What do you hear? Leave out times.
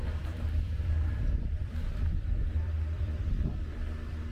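A steady low rumble of a running motor.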